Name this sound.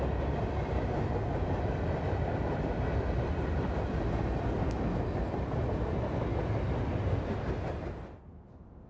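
freight train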